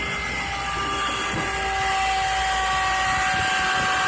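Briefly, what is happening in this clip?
Garbage truck running at a standstill, its machinery giving several steady whining tones over a hiss.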